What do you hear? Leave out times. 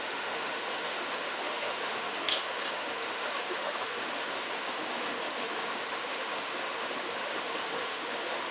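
A small rocky stream flowing and trickling steadily over stones.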